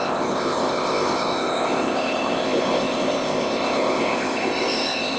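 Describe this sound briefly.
Bagotte BG800MAX robot vacuum cleaner running on carpet: a steady whir of its suction fan and brushes with a thin, high, steady whine over it.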